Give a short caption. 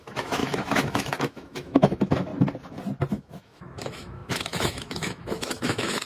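Plastic and cardboard packaging rustling and crinkling as it is handled, with frequent irregular taps and clicks as boxes and packs are set into and pressed onto plastic holders.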